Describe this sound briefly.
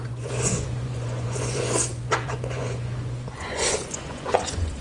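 Close-up eating sounds of instant noodle soup: wet chewing and lip smacks with sharp clicks.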